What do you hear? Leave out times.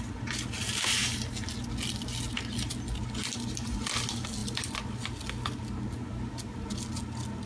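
A taco seasoning packet crinkling and rustling as it is shaken and tapped out over a bowl.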